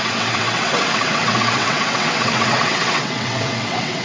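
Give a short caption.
CNC brake-disc drilling machine at work.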